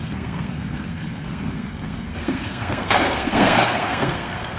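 A person shooting out of a tube water slide into a swimming pool with one loud splash about three seconds in, over a steady low hiss.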